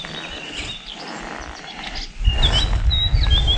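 Small birds chirping, short high calls repeating. About halfway in, a low rumble starts and stays under them.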